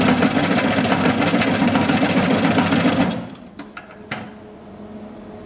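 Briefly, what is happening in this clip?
Electric pomegranate deseeder running with a steady motor hum.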